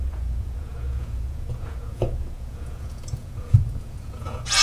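Chef's knife cutting through a smoked, collagen-cased sausage on a wooden cutting board: a few faint clicks and a knock, then a louder scrape with a short ring near the end, over a low steady hum.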